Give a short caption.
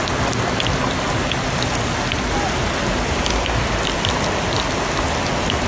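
Rain pouring down, a steady hiss dotted with sharp clicks of drops striking, heard from inside a car.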